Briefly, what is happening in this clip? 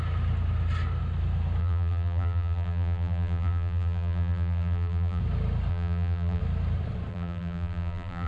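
Massey Ferguson 245 orchard tractor engine running steadily as it is driven.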